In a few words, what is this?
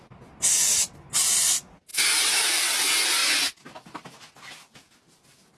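spray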